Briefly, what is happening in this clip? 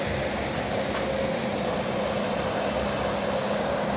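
Mountain creek rushing over rocks: a steady, even rush of water.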